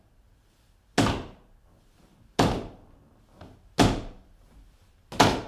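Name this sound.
tap dancing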